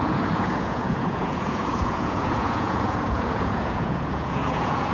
Sound effects > Vehicles
cars passing3
Multiple cars driving on a busy wet asphalt road, 10 to 20 meters away. Recorded in an urban setting in a near-zero temperature, using the default device microphone of a Samsung Galaxy S20+.